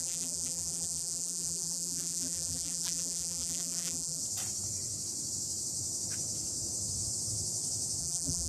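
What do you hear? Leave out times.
A steady, high-pitched chorus of insects that never breaks, with a few faint clicks here and there.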